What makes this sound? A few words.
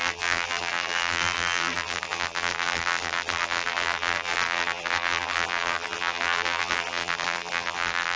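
audience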